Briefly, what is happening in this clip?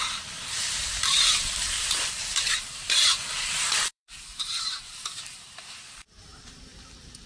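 Paneer, capsicum and onion sizzling in a metal kadai while a metal spatula stirs and scrapes against the pan in repeated strokes.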